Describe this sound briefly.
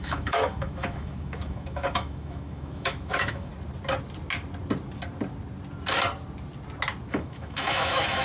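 Scattered clicks and taps of a screw and a cordless driver being handled against a small engine's metal housing as a bracket's bottom screw is started.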